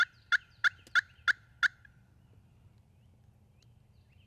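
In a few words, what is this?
turkey call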